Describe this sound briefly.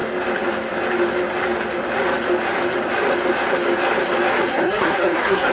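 A 3D-printed plastic harmonic drive gearbox is cranked fast by hand and runs with a steady whirring hum.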